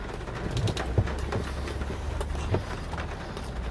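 A man chewing a big mouthful of burger close to the microphone: scattered wet mouth clicks and smacks. Under it runs a low steady rumble.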